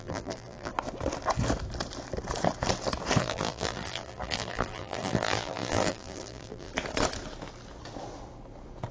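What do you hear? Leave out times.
Packaging of a Panini Spectra basketball card box and its foil pack being handled, crinkled and torn open: irregular crackling and tearing in clusters.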